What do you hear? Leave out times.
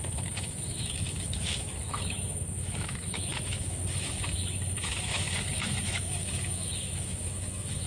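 Outdoor forest ambience: a steady high-pitched insect drone, with scattered faint clicks, rustles and short chirps over a low background hiss.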